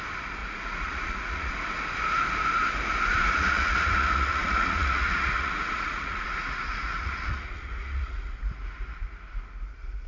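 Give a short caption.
Wind buffeting the microphone while sliding downhill on snow, with a steady hiss of snow passing under the rider.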